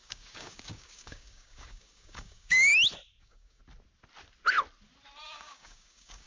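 A shepherd's loud, rising whistle to his flock, then a second call that falls and rises, followed by a short wavering bleat from a sheep or goat. Twigs and undergrowth rustle and snap throughout.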